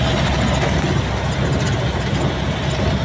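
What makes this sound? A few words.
vehicle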